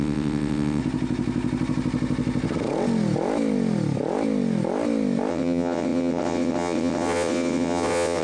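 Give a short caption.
Kawasaki Ninja 300's parallel-twin engine through an aftermarket M4 slip-on exhaust, idling steadily.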